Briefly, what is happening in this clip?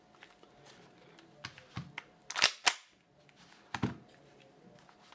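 Tokyo Marui Glock gas blowback airsoft pistols being worked by hand.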